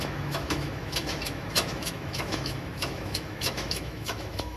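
A steady low hum with irregular sharp clicks and taps from hand work on a truck's chassis beside its air-suspension bag and jack.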